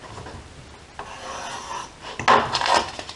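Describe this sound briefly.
Sheets of vinyl lettering and transfer paper rubbed and handled on a tabletop.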